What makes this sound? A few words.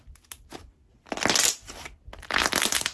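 slime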